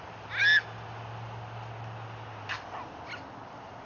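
A young boy's short, high-pitched shriek about half a second in, then a few faint short cries, as he is play-wrestled to the ground and kicked in the knee.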